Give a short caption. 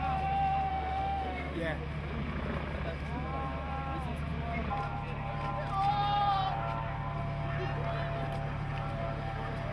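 Engines running, with distant voices calling.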